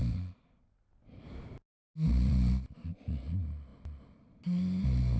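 A man snoring loudly in his sleep: three big snores about two and a half seconds apart, with quieter breathing between.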